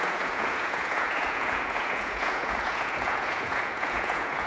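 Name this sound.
audience applause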